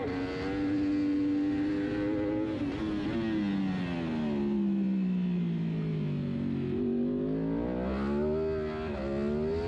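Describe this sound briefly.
Yamaha R1 factory superbike's crossplane inline-four engine at racing revs, with wind rushing past the onboard camera.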